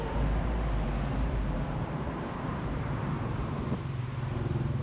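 Road traffic: a vehicle engine running as a steady low rumble, whose deepest part drops away about two seconds in.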